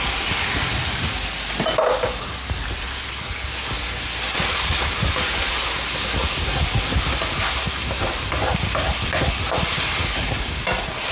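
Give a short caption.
Chopped tomatoes sizzling in a hot non-stick frying pan with melted butter and fried paprika.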